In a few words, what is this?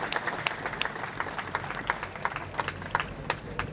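applause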